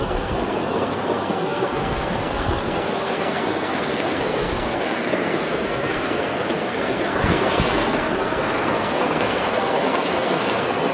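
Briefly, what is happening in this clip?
Shallow mountain creek rushing and babbling over rocks in a steady wash of water noise, with a few brief knocks along the way.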